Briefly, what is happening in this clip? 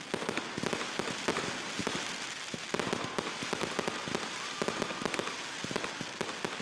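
Professional fireworks display firing fast.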